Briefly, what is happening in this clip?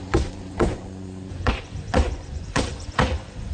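A hammer driving roofing nails through rolled asphalt roofing into the roof deck.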